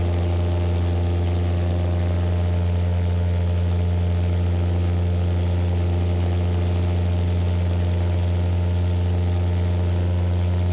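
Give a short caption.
Paramotor engine and propeller running steadily at cruise, a loud, even drone close to the microphone.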